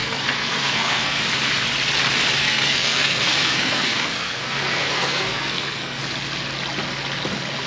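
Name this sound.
water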